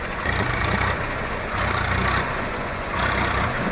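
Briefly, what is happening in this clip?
Swaraj 744 XT tractor's diesel engine working under heavy load as it drags a scraper blade through sand. The engine note swells and eases repeatedly.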